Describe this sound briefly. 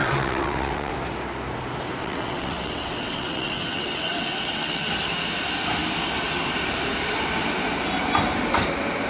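Sanyo Electric Railway 6000 series electric train pulling out of the station, its traction motors whining and rising slowly in pitch as it picks up speed, over wheel and rail rumble.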